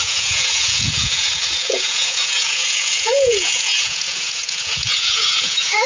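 Chopped bottle-gourd stems tipped into a karai of hot oil with frying potato and aubergine, with a dull thump about half a second in as they land, over a steady sizzle. The sound cuts off suddenly near the end.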